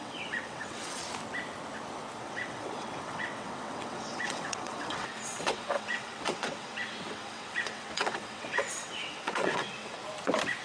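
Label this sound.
chipmunk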